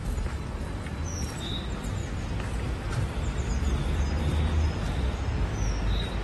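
Outdoor street ambience: footsteps on wet brick paving over a low steady rumble, with small birds chirping now and then.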